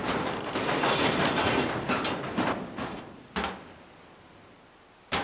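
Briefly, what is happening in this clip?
Clatter of a door and loose junk. A sharp knock.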